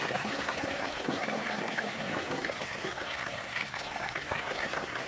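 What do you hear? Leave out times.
Water pouring and splashing out of a 20-litre plastic water-jug fish trap into a shallow creek as the trap is held up to drain.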